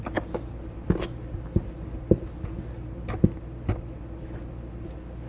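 Wooden spoon stirring dry flour in a stainless steel mixing bowl: soft scraping with scattered light taps and knocks of the spoon against the bowl, at irregular intervals, over a faint steady hum.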